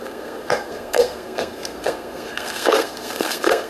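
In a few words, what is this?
slime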